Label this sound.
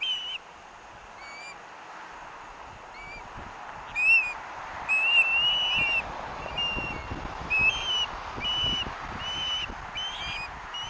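osprey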